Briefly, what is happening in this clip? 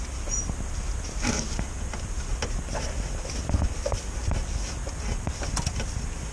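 Scattered light clicks, taps and scrapes of hand work on the aerial mounting bracket and its self-tapping screw inside a car's front wheel arch.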